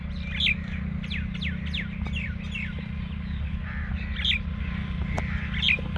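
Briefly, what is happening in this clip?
Small birds chirping: many short, high chirps that sweep down in pitch, some louder than others, over a steady low rumble.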